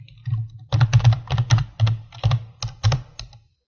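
Computer keyboard keys being typed: about a dozen quick, uneven keystrokes in a short burst, over a low hum.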